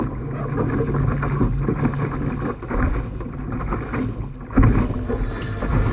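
Water rushing and splashing along the hull of a small sailing dinghy under way, with wind buffeting the microphone. A louder slap of water comes about four and a half seconds in.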